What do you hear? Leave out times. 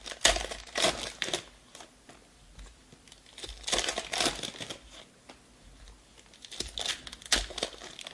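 Trading-card packs in crinkly wrappers being torn open one after another.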